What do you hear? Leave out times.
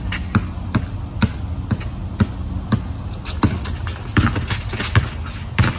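Basketball dribbled on a hard outdoor court.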